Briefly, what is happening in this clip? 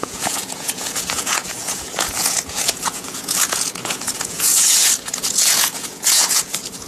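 A paper padded cushion mailer being torn open by hand.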